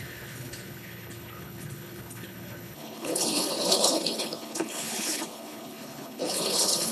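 Water splashing in a stainless-steel sink as a bowl of mung beans is rinsed. Tap water runs into the bowl at the start, then the rinse water is poured off into the sink in a few splashes.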